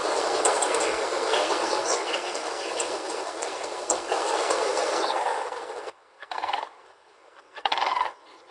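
Sandhill cranes calling: four short, rattling calls about a second apart in the second half. Before them there is faint outdoor hiss with small bird chirps.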